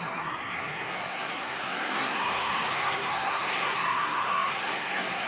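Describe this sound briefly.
Crown Victoria Police Interceptor race cars running hard on the oval, their V8 engines loud, with tires skidding.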